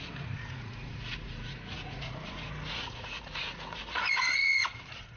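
Homemade toy tractor's small wire-powered electric motor and wheels running as it crawls over dirt, a faint whir with scattered light clicks. About four seconds in, a short high-pitched squeal, the loudest sound, lasting just over half a second.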